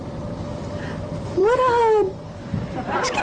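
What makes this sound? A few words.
cry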